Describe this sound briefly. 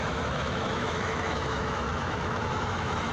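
Steady roar of road traffic and idling jet engines, with a constant whine.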